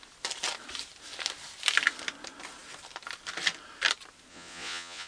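Plastic packaging bags crinkling and rustling as they are handled, in short irregular crackles.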